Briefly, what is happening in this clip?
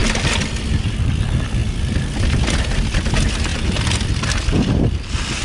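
Mountain bike descending a trail: knobby tyres rolling over packed dirt and rock slabs and through dry fallen leaves, with a steady low rumble, scattered knocks and rattles from the bike, and bursts of leaf crunching.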